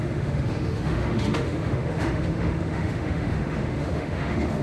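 Steady low engine drone, like an idling engine, with a few faint knocks in the first half.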